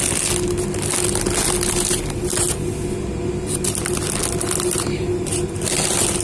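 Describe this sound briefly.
Thin clear plastic bags crinkling and rustling as they are handled, with soymilk cartons and sandwiches being packed into them.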